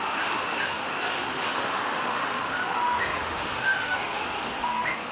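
Australian magpie singing: short, scattered whistled notes, some gliding up or down. They sit over a steady rush of wind and traffic noise.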